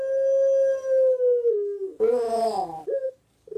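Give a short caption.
A caged puter pelung (Barbary dove, Streptopelia risoria) cooing.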